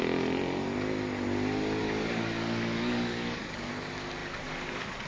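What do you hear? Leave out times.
Mitsubishi pickup truck's engine working hard under load on a muddy slope.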